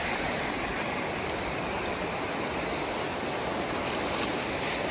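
Steady rushing wind noise, even throughout, with no distinct sounds standing out.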